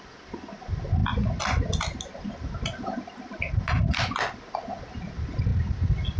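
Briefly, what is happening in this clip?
A plastic toy car being handled and turned over in the hands: scattered sharp plastic clicks and taps, a few close together, over intermittent bursts of low rumble.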